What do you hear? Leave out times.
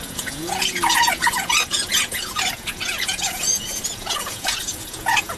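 Spoon clinking against a glass bowl and slurping of boiled noodle soup while eating, heard as scattered short clicks.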